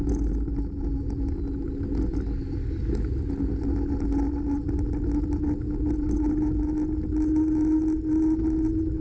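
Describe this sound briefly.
Steady wind rumble and road noise picked up by a bicycle-mounted camera while riding.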